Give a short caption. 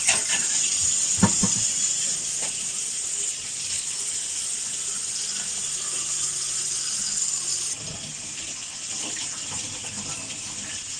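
A steady hiss, strongest in the high treble.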